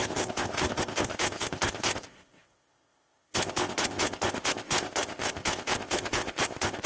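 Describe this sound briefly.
Daniel Defense AR-15 in 5.56 mm with a BattleComp muzzle brake, fired rapidly.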